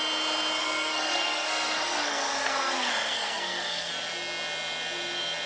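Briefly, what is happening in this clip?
Makita XMT04 18V brushless cordless oscillating multi-tool running and cutting into a board, a loud steady buzz.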